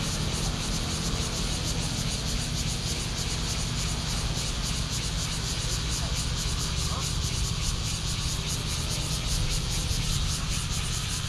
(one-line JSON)
{"title": "Pinegarden 松園別館, Hualien City - Cicadas sound", "date": "2014-08-27 18:12:00", "description": "Cicadas sound, Traffic Sound, The weather is very hot\nBinaural recordings", "latitude": "23.98", "longitude": "121.62", "altitude": "32", "timezone": "Asia/Taipei"}